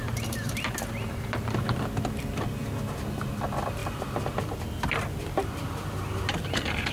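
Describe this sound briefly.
Irregular small clicks, taps and scrapes of a cable and wire-fishing tool being worked through a plastic wiring channel in a car's liftgate, over a steady low hum.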